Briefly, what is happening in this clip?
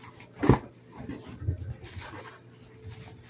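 Handling of a meal-kit box's cardboard and packaging: rustling, scraping and scattered light knocks as the insulated liner is moved and the recipe cards are pulled out.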